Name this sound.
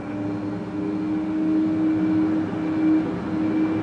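excavator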